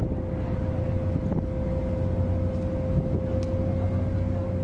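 Ferry's engine running steadily, heard on board: a constant low drone with one steady, higher humming tone over it.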